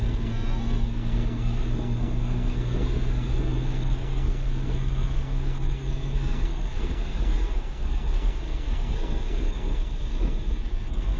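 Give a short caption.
Heard from inside the cabin, a 2007 BMW 335i's twin-turbo straight-six runs on a race track with road and wind noise throughout.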